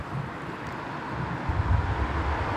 Lemsdorfer Weg, Magdeburg, Germany - Traffic in highway underpass
Recorded with a Tascam DR-07, cold weather, rush hour traffic.
Sachsen-Anhalt, Deutschland, 3 December, 15:30